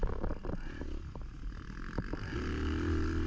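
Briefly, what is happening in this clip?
Dirt bike engine, heard onboard, revving up and down as the bike is ridden round a motocross track, with the clatter of the bike over bumps and wind noise.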